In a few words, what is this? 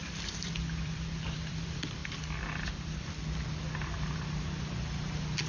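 pruning shears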